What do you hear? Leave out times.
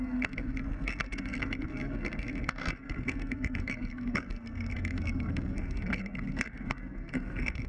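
Electric scooter ride heard from a low-mounted camera: continuous rumble of tyres on the road and wind.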